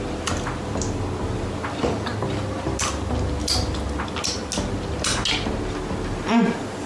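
Close-up chewing of a sauce-dipped fried chicken wing: scattered crunches and wet squishy mouth sounds, with a short hummed "mm" near the end.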